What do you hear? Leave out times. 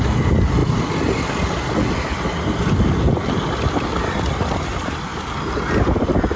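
A motorcycle engine running while riding, with wind rushing over the microphone: a loud, steady rumble.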